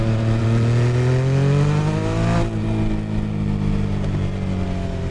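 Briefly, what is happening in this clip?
MV Agusta Superveloce 800's three-cylinder engine and exhaust under way, rising and falling in pitch as the rider opens and closes the throttle through bends.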